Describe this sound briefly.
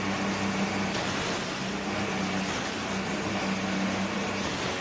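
Yellow M200 grass chopper running steadily on its small engine while grass and leafy stalks are fed into it, with louder rushes of noise now and then as the blades cut through the stalks.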